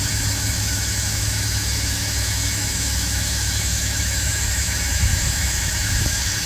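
Steady hiss of steam from a fired 20-inch vertical fire-tube steam boiler under pressure, with a low, even hum underneath. Nothing starts or stops.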